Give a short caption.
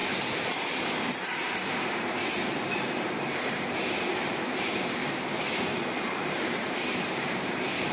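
2D CNC wire bending machine running, feeding and bending steel wire, with a loud, steady mechanical clatter and many small clicks throughout.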